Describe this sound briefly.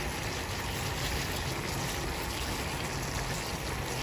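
Green beans at a rolling boil in a stainless steel pot.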